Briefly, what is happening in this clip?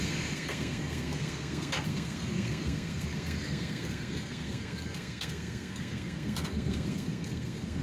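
Heavy rain falling in a thunderstorm, a steady wash of noise with a low background.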